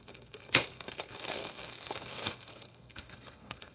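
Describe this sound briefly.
Plastic shrink wrap on a DVD case crinkling and tearing in irregular spurts as it is picked at and peeled off by hand.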